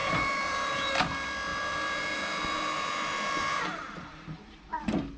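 Electric log splitter's motor running with a steady whine as the ram drives through a log and splits it, with a sharp click about a second in; the motor cuts off about three and a half seconds in, and a short knock follows near the end.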